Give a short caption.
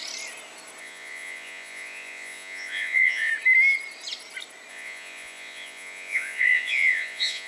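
Songbirds singing at dawn.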